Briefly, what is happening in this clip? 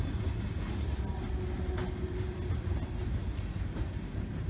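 A freight train rolling past: a steady heavy rumble of railcars with clacking from the wheels on the rails.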